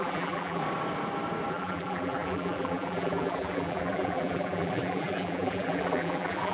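Steady road traffic noise, with vehicle engines running and a continuous rush of passing traffic.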